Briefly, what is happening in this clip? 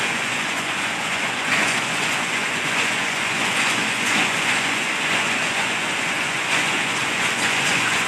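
Heavy rain pouring down steadily in a storm, a constant rush with a few sharper taps scattered through it.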